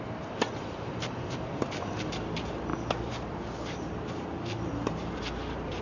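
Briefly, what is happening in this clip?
Tennis rally.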